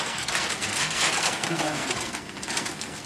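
Large brown paper bag rustling and crinkling as it is opened and something is pulled out of it, easing off near the end, with some laughter underneath.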